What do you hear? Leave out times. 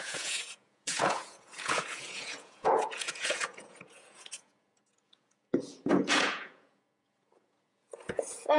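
Clear plastic bags of loom rubber bands crinkling and rustling in the hands as they are taken out of a cardboard box and set down, with a few soft knocks from the box and packaging.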